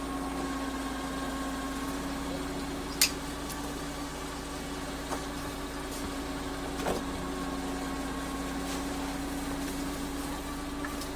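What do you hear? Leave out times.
Steady engine hum with an even low pitch, broken by a few sharp knocks.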